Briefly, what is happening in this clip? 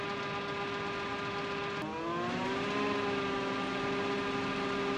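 John Deere 7750 self-propelled forage harvester running while chopping hay, a loud, steady high whine from the machine.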